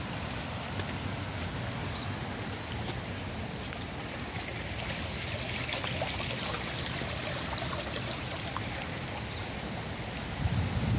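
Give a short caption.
Steady rain falling on wet asphalt, an even hiss.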